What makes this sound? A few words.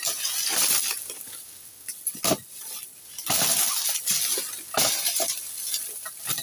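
pruning chisel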